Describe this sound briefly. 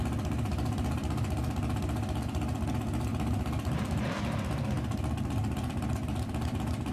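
Pro mod drag car's engine idling loudly and steadily.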